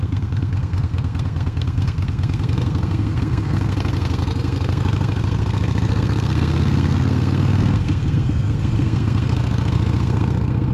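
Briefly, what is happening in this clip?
Harley-Davidson Sportster Iron 883's air-cooled V-twin engine running steadily while riding, its pitch shifting a little at times as the throttle changes, with wind and road noise.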